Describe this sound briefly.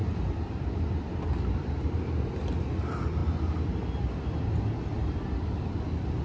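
Steady road traffic noise, a continuous low rumble.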